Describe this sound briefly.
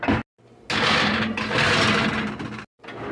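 Electric range's oven being loaded.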